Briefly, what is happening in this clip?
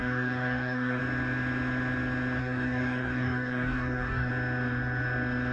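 Brushless electric motor and propeller of a Skywalker 1680 RC plane in flight, a steady whine.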